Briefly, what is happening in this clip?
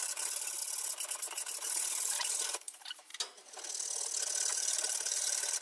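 Hand hacksaw cutting through a pine board in steady back-and-forth rasping strokes.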